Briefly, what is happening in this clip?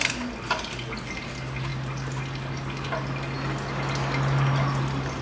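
Socket ratchet and open-end wrench loosening an exhaust downpipe flange bolt.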